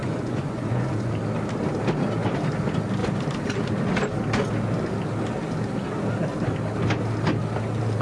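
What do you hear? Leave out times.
Narrow-gauge Garratt steam train on the move, heard from aboard: a steady rumble of wheels on the track with scattered clicks over the rail joints and a low hum.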